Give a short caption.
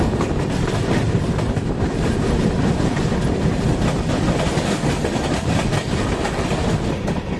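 Express train coach running on the rails, heard at an open door.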